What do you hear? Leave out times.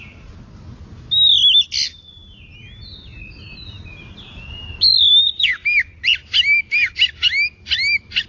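Oriental magpie-robin singing: loud, clear whistled phrases with quick rising and falling notes in several bursts, with quieter scratchy warbling between them, as the bird runs through its repertoire of learned phrases.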